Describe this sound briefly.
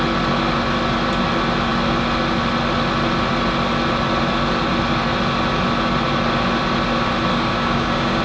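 Steady hum of a fan-driven bench machine.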